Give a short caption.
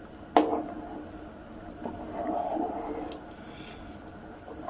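A metal spoon stirring a thick simmering stew in a large pan: wet squelching of the sauce with a dozen or so sharp clinks of the spoon against the pan.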